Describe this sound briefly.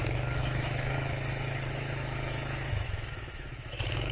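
Honda GX160 5.5 hp single-cylinder four-stroke engine on a homemade snow plow, running steadily while the plow pushes through wet snow. It is heard through a security camera's microphone.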